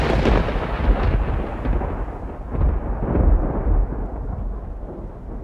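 Heavy rain falling, with a deep rumble underneath that swells and fades.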